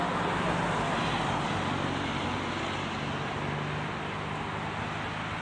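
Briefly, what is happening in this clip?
Road traffic.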